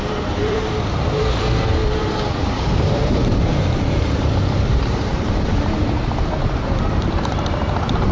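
Road traffic running along the street alongside, a steady rumble that swells about two and a half seconds in, with wind buffeting the microphone.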